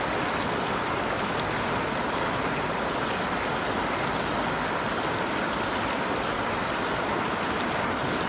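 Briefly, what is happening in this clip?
Steady rush of river water running over a low concrete ledge.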